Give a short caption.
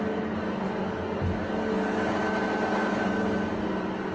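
Hoover Junior U1104 upright vacuum cleaner starting suddenly and running with a steady motor whine.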